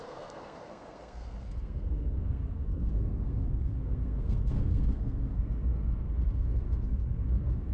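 Steady low rumble of engine and road noise inside a moving car, coming in about a second in, with a few faint ticks over it.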